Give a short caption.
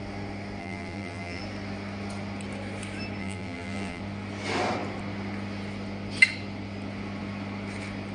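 Metal parts and tools clinking and knocking on a steel workbench as a laser welding gun and its nozzle tips are handled, with a few sharp clicks and short rustling bursts. A steady low electrical hum runs underneath.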